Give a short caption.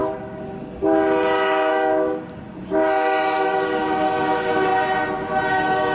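Freight train passing with a steady rumble of locomotive and wheels, its horn growing audible in the later part. After a short break in the sound, a diesel locomotive horn sounds loudly in three blasts, the last one held, as the train crosses a road.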